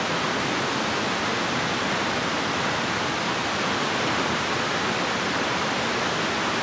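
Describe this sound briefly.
Steady, even hiss that does not change.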